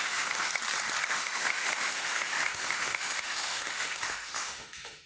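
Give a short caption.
Audience applauding.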